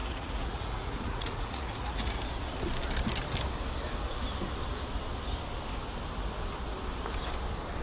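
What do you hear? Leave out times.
Wind rumbling on the microphone.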